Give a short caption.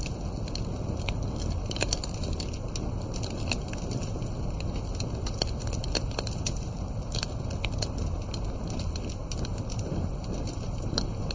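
Wood fire crackling: irregular sharp pops and snaps over a steady low rumble of burning flames.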